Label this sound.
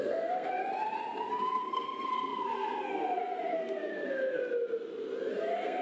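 siren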